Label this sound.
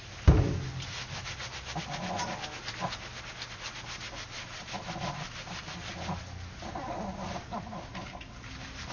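dog bath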